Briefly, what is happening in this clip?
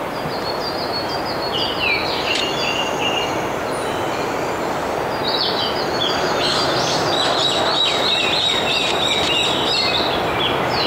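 Songbirds singing short repeated phrases, faint.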